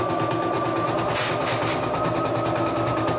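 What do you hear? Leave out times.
CNY E960 computerized embroidery machine stitching a design: a fast, steady needle chatter with a whine that steps up and down in pitch.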